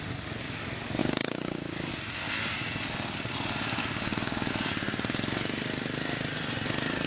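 Yamaha off-road motorcycle engines revving as riders spin the rear wheel and slide across sand. There is a burst of throttle about a second in, then a steady, rapidly pulsing engine note.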